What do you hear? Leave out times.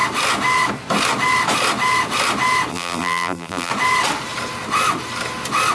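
HP Envy 6155e inkjet printer printing its ink-cartridge alignment page: the print carriage makes short whirring passes back and forth again and again, with scattered sharp clicks as the paper is stepped through.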